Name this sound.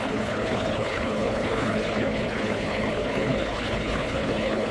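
machine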